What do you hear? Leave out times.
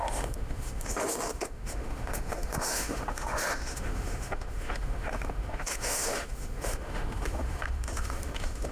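A person biting and chewing a sauce-glazed chicken drumstick right at a clip-on microphone, with many short, sharp mouth clicks and chewing noises throughout.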